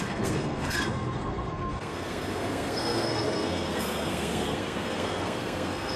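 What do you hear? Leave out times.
Steady rumble and hiss of city traffic and vehicle noise, the background changing abruptly a few times.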